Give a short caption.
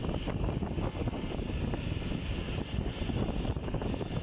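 Wind buffeting the microphone over the engine and road noise of a moving motorcycle.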